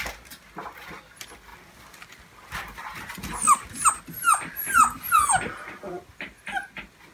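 Young puppies squeaking: a quick run of about six short, high squeals, each sliding down in pitch, starting about halfway through, after a stretch of soft rustling and small knocks as they shift about in a wicker basket.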